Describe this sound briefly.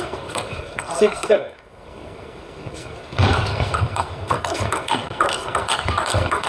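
Table tennis rallies: quick runs of sharp clicks as the plastic ball strikes the rackets and the table, cut off abruptly into silence several times between points.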